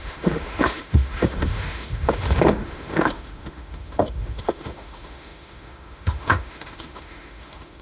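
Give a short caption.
Handling noises of a fishing magnet's rope being worked and hauled up a concrete well.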